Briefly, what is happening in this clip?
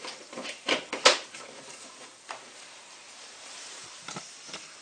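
Knocks and clatter from handling the conditioner bottle, dosing cap and the washing machine's detergent drawer.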